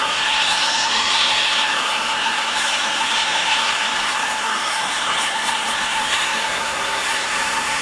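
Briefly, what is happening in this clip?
Electric train in a railway station.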